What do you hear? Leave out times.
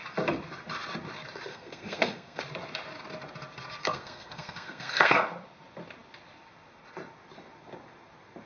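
Scattered clicks and knocks of a large plastic oil-transfer syringe and its hose being handled against metal parts in the engine bay while gear oil is pumped into the front differential.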